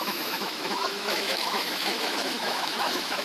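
A flock of white ibises and Muscovy ducks milling about close by, giving soft, scattered low calls over a steady background hiss.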